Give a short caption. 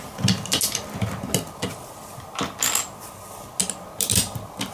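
Plastic Lego bricks clicking and clattering as pieces are handled and pressed together onto a small model, in scattered irregular clicks.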